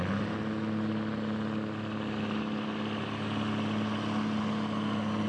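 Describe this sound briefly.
Semi-truck diesel engines working hard pulling a sled.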